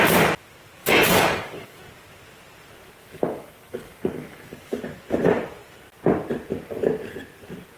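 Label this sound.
nail gun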